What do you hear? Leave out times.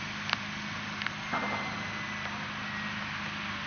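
Small gas turbine of an EC135 scale model helicopter winding down after landing.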